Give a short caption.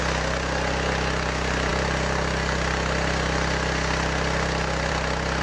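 Table circular saw running steadily while ripping timber.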